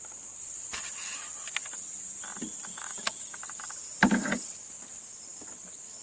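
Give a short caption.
Insects drone steadily at a high pitch throughout.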